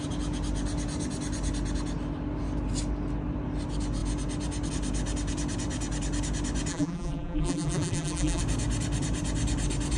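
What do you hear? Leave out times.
Acrylic paint marker's tip rubbing back and forth on paper in continuous coloring strokes, over a steady low hum.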